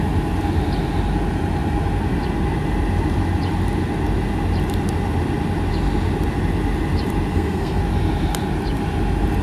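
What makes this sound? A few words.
rumble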